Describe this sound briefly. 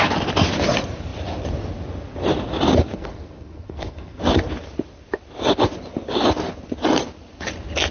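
Carving knife slicing thin shavings off the stem of a wooden goblet: a run of irregular short cutting strokes, some in quick succession.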